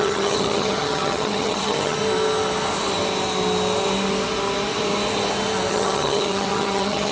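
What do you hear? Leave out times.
Upright vacuum cleaner running steadily as it is pushed over carpet, its motor hum wavering slightly in pitch now and then as the head moves.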